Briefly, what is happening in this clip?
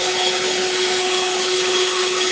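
Battery-powered cordless leaf blower running steadily, blowing dry leaves off bare dirt: a constant motor whine over a rush of air.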